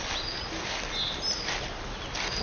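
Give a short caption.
Woodland birds calling with many short high chirps, over a faint outdoor background, with irregular crackles and rustles of footsteps on dry leaf litter.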